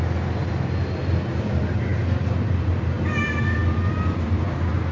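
A cat meowing twice, two drawn-out calls about two seconds apart, the second near the end, over a steady low hum.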